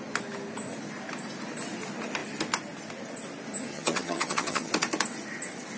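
Computer keyboard keystrokes: a few scattered key presses, then a quick run of keystrokes about four seconds in, over a steady background noise.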